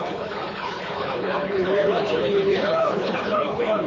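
Football crowd on the terraces chattering, with scattered voices calling out over the general murmur.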